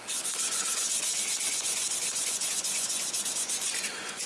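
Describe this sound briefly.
A sponge sander rubbed along a styrene plastic model gun barrel to take off the mould seam line: a faint, scratchy rasp.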